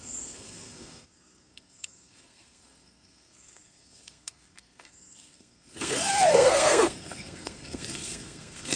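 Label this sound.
tent zipper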